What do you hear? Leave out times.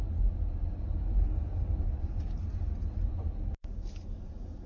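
Steady low rumble of a minivan's engine and road noise, heard from inside the cabin.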